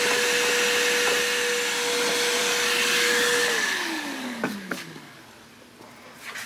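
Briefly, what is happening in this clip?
Vacuum cleaner running steadily with a whine, vacuuming out a car's floor.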